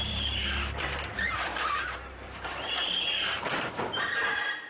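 Farm windmill's water pump creaking and squealing, two long metallic creaks about three seconds apart, over a low steady drone.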